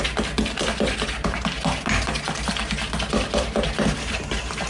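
Irregular clicks and taps of a utensil against a mixing bowl as wet muffin batter is mixed, several a second, with a louder knock about two seconds in.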